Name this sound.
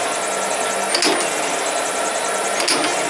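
3D printer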